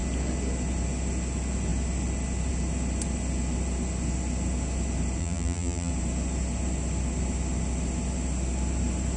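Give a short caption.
Steady low machine drone.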